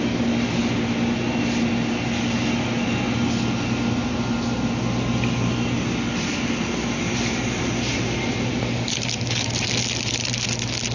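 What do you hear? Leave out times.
Steady low hum of shop refrigerators.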